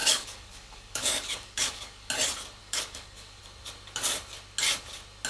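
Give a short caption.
Metal palette knife scraping and mixing oil paint on a palette, working red paint with a little white into a lighter tone.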